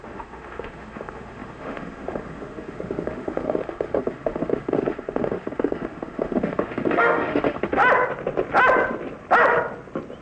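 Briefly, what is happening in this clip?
Horses galloping closer on dirt.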